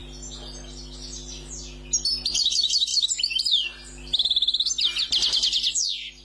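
European goldfinch singing: soft twitters at first, then about two seconds in two loud phrases of fast, repeated high twittering notes with a short break between them. A steady low hum sits underneath.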